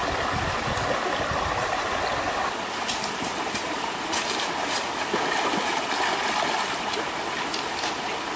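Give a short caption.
Shallow stream running over rocks, a steady babble of water.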